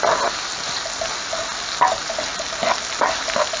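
Diced onion frying lightly in oil in a non-stick pan with a steady sizzle. A plastic slotted spatula stirring it scrapes and knocks against the pan several times, the sharpest knock about two seconds in.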